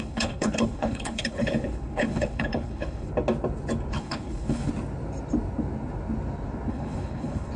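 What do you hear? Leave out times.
Hand tool clicking and clinking irregularly on the metal fittings of an aircraft crew oxygen cylinder's valve and pressure line as they are fitted and tightened, over a steady low hum.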